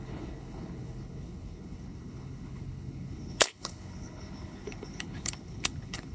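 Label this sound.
air rifle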